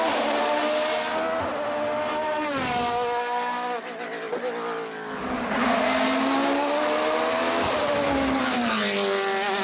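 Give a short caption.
Hill-climb race car engines at full throttle, one run after another, each revving up and dropping sharply at every gear change as the cars accelerate past.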